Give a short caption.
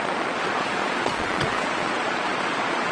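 Steady rushing of a river, with the sharp cracks of an axe splitting firewood rounds.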